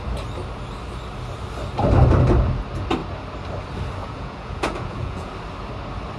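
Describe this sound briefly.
Inside a Nagasaki Ropeway gondola cabin nearing the summit station.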